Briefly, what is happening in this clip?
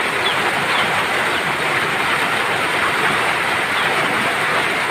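Steady heavy rain falling on a muddy yard, with water pouring off a roof edge.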